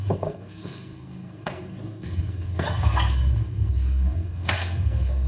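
Kitchenware being handled on a counter: a plastic bowl and utensils knocked and set down in several separate clinks and knocks, the loudest about three seconds in and near five seconds, over a low steady hum.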